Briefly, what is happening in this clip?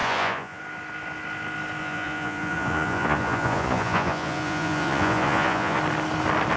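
Outboard motor running steadily at speed, a constant engine drone.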